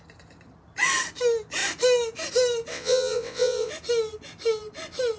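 A woman's voice sobbing and wailing in a steady run of short cries, each falling in pitch, about three a second, starting about half a second in after a near-quiet moment.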